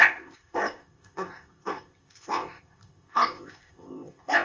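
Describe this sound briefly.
Young dachshund barking in short, sharp yaps, wary alarm barking at a new toy he treats like a snake.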